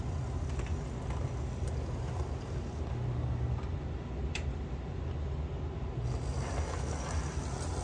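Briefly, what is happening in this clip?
Scratch-built model locomotive with worm-gear-driven powered trucks running slowly along the track: a steady low mechanical hum from its small motor and gearing, with a few sharp clicks.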